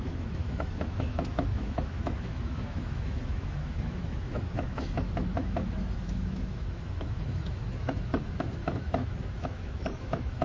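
Quick runs of sharp knocks, several a second with brief pauses, from a cleaver chopping grilled meat on a chopping board, over a steady low rumble of street traffic.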